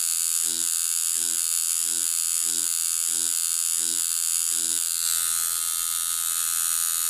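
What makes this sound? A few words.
tattoo machine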